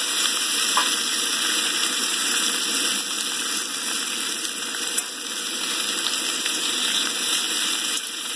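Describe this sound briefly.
Diced onion, potato and pepper frying steadily in a cast iron skillet over a Coleman propane camp stove, sizzling as they are stirred.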